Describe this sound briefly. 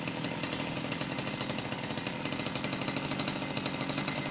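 Small two-stroke petrol grass trimmer engine idling steadily, with the cutting head at rest.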